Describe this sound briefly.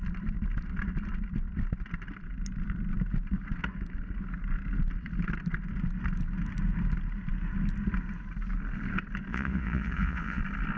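A bike-mounted camera rides a mountain bike along a dirt forest trail. There is a continuous loud rush of tyre and wind noise on the microphone, dotted with many small clicks and rattles as the bike jolts over roots and leaf litter.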